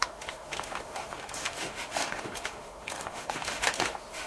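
Plastic packaging crinkling and rustling as a knife slits it open and metal grill tongs lift marinated spare ribs out, with scattered small clicks.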